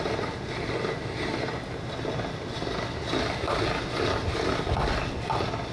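Hand-cranked pasta machine turning, its rollers pressing a sheet of fresh pasta dough thinner. A steady noisy run of the crank and rollers, with a series of sharp clicks and knocks in the second half, the loudest about four and a half seconds in.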